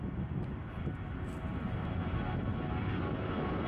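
Airbus A340-300's four CFM56 turbofan engines at takeoff thrust as the airliner lifts off and climbs. A deep rumble grows steadily louder, with a rising whine and hiss coming in near the end.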